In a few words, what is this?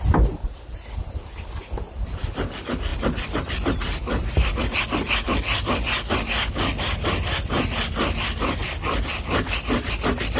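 scrub brush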